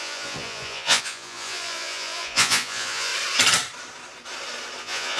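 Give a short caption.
Cordless drill running in repeated bursts against a plywood drawer box.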